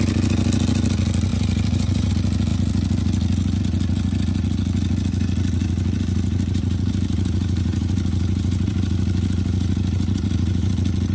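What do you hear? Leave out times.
Ducati Panigale V4 R's 998 cc V4 engine through a Termignoni exhaust, just started.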